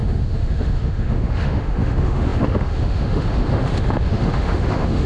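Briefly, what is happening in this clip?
Wind buffeting the action camera's microphone as a mountain bike descends a dry dirt trail at speed, with the bike rattling and knocking over bumps.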